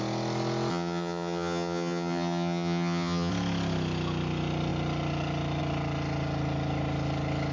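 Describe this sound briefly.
Pickup truck engine revved hard through a burnout, the rear tyres spinning in place.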